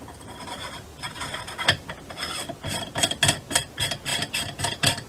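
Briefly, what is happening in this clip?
Reservoir adapter being screwed by hand into a Benjamin Bulldog air rifle's reservoir tube.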